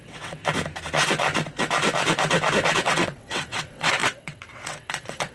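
Keyhole saw cutting into the thin, dry shell of an apple gourd. A run of quick back-and-forth strokes lasts about three seconds, then a few slower, separate strokes follow near the end.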